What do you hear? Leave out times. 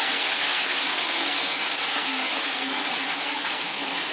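Marinated chicken pieces sizzling steadily as they deep-fry in hot oil in a kadhai.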